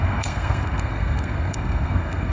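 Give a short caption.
Wood campfire burning.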